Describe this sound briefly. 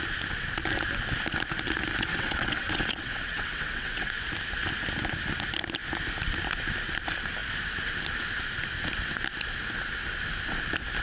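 Flash-flood waterfall pouring down into a slot canyon: a loud, steady rush of falling water, with a constant crackling spatter of spray.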